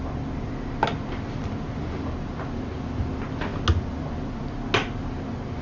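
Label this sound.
phone handling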